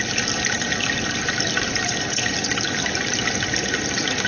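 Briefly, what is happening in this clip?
Aquarium filter and air bubbles: a steady trickling and bubbling of water, full of small popping drips.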